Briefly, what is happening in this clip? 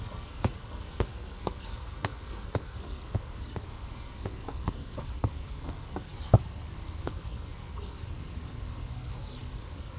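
A football being juggled.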